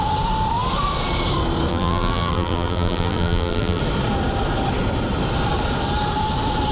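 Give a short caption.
Sur-Ron electric dirt bike's motor and drivetrain whining, rising and falling in pitch as the rider rolls the throttle on and off, over steady wind rush and trail noise.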